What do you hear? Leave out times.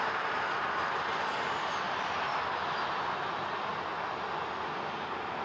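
Boeing 737-400's CFM56-3 turbofan engines at taxi power: a steady jet hiss and rumble that slowly fades as the airliner moves away.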